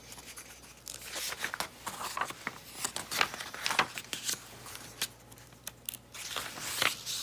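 Pages of a hardcover picture book being turned by hand: a run of irregular papery rustles and flaps starting about a second in.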